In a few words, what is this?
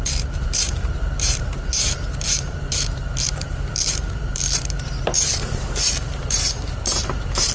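ratchet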